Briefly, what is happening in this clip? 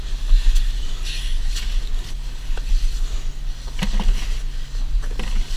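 Razor clam digging by hand in wet beach sand: a gloved hand and arm scraping and squishing in a sand hole after a razor clam.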